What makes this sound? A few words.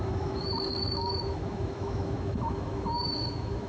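owl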